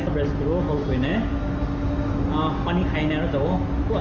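Indistinct talking in short bursts over a steady low hum.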